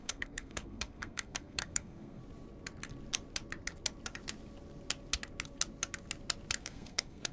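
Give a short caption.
Quick, sharp clicks and taps of small metal objects handled close to the microphone, in uneven rapid runs with short pauses.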